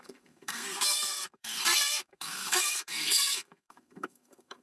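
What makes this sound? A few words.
cordless drill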